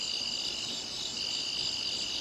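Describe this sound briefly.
Steady chorus of night insects trilling in several high-pitched bands.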